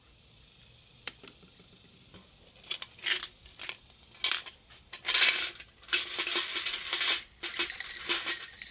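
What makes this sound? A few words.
glass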